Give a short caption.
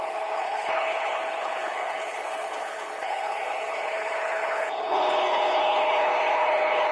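Electric model train locomotives running on sectional track: a steady whine from the motors and gears with wheel noise.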